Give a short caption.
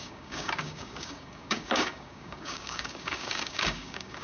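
A long kitchen knife cutting through a ripe jackfruit: a run of short scraping, crunching strokes through the rind and fibrous core.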